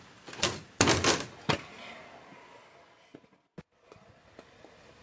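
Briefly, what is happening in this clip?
Skateboard on a wooden quarter-pipe ramp and concrete: wheels rolling.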